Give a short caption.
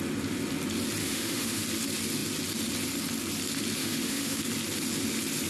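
Spice paste sautéing in a nonstick pan over a steady low rumble.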